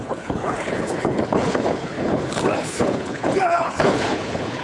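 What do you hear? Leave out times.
Small crowd of spectators shouting and calling out, voices overlapping, broken by repeated sharp smacks and thuds of wrestlers striking each other and hitting the ring.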